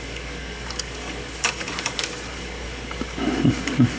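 Light clicks and taps of multimeter probe tips on the pins of the 7180 display-driver chip while a reading is being found, with three duller knocks close together near the end.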